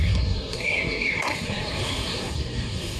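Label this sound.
bird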